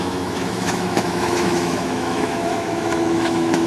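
Motorboat engine running steadily while towing a wakeboarder, over a wash of water and wind noise, with a few brief sharp clicks.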